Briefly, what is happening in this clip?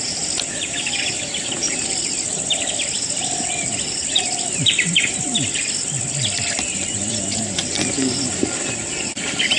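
Outdoor insect-and-bird ambience.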